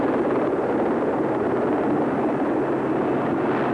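Westland Sea King HAR3 rescue helicopter flying low nearby: loud, steady rotor and turbine engine noise.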